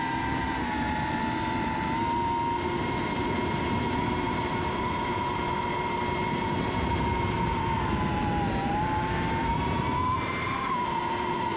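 Brushless motors and propellers of a 3-inch FPV quadcopter, heard from the GoPro mounted on it: a steady high whine over a low rush of air. The pitch dips briefly and then climbs again near the end as the throttle changes.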